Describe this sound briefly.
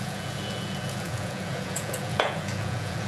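Water poured into a hot kadai of fried potatoes and spice paste, sizzling and bubbling as it is stirred with a wooden spatula.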